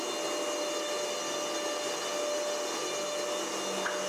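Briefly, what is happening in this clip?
Four-spindle PCB CNC drilling and routing machine running: the steady high whine of its spindles over the continuous rush of the dust-extraction suction.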